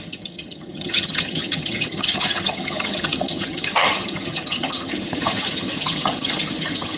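Egg frying in hot oil in a pan: a steady sizzle that starts about a second in, after a couple of sharp taps, with one sharp knock about halfway through.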